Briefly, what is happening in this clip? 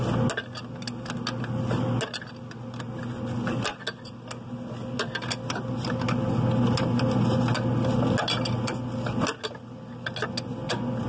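Irregular metallic clinks of a 17 mm wrench working a turbocharger mounting bolt loose in short strokes, metal tapping on the bolt and manifold, with rustling of plastic sheeting and a steady low hum underneath.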